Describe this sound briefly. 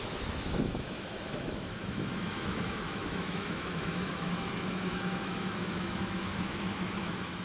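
Jet aircraft running on the apron: a steady low drone with a thin, high, even whine over it.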